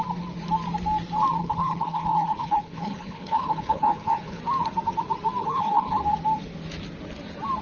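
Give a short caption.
A chorus of caged zebra doves (perkutut) cooing, their rapid, bubbling call phrases overlapping almost without a break.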